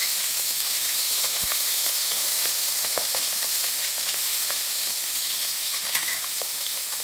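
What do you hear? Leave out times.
Fish pieces sizzling in hot oil in a metal wok, with a steel spatula clicking and scraping against the pan now and then as they are turned.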